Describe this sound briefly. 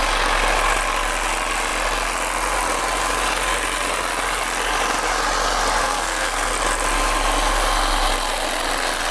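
Electric hedge trimmer running steadily, its reciprocating blades cutting through thuja foliage as it is drawn along the tree.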